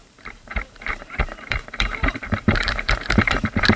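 Airsoft rifle firing a string of single shots, sharp clicks with a knock at each, about three a second and quickening toward the end.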